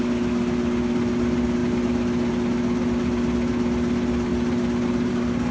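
Maytag Bravos top-load washing machine in its spin cycle: the motor spins the drum with a steady hum.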